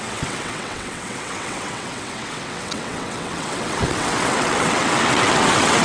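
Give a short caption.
Sea surf and wind with wind rumble on the microphone.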